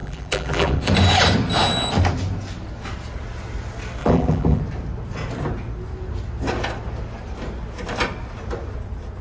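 Cordless drill-driver running briefly, about a second in, backing out a screw of a range hood's control panel. A few light clicks and knocks follow as the sheet-metal panel is handled and lifted out.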